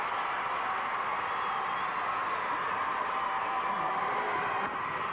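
Steady din of a large arena crowd of spectators, with a man's voice calling out near the end.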